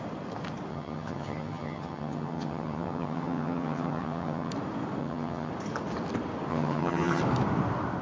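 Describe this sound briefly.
Street ambience of road traffic.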